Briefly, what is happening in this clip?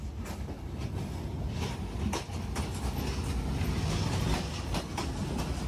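KTM diesel multiple unit running past close alongside on the adjacent track, its wheels clacking over rail joints.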